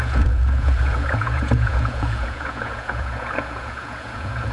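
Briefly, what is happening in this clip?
Whitewater of a Colorado River rapid rushing and crashing around a rowboat, waves slapping the hull, over a deep rumble that swells and fades.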